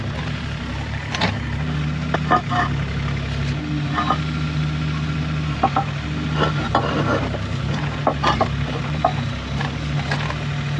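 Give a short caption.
Concrete paving slabs being lifted by hand off a gravel bed and laid on neighbouring slabs: scattered scrapes and gravel crunches with a few sharp clacks of concrete on concrete, over a steady low hum.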